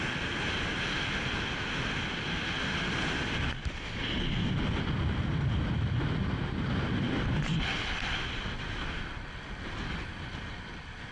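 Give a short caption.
Wind rushing and buffeting over the microphone of a GoPro mounted on a road bike riding at speed, swelling and easing as the rider's speed and position change.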